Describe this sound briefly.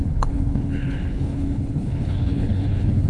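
A boat motor running steadily: a low rumble with an even hum, broken by a couple of faint clicks while a jig is worked out of a walleye's mouth.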